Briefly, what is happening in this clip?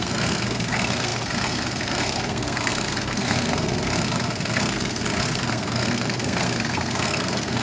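Steady low mechanical hum under an even hiss, with a few faint ticks.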